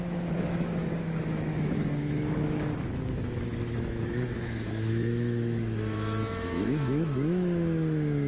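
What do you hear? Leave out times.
Yamaha four-stroke snowmobile engine running under throttle, heard from the rider's seat. Its pitch rises and falls with the throttle.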